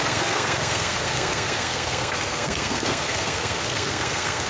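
Shallow floodwater running over gravel and stones: a faint, steady rush of water, with a few short knocks about two and a half to three seconds in.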